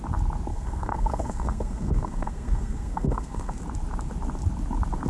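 Muffled underwater ambience heard through a submerged action camera: a low rumble of moving water with many small ticks and clicks, and a few louder knocks, the loudest about three seconds in.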